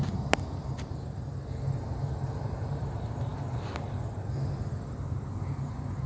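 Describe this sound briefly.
Low steady background rumble with a few sharp clicks or taps.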